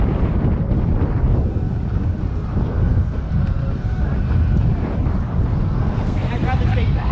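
Wind buffeting an action camera's microphone while riding a bicycle in city traffic: a steady low rumble.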